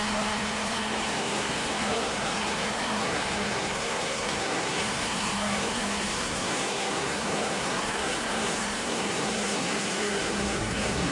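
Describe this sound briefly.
Mosquito XE microlight helicopter hovering close by, its engine and rotor running at a steady pitch.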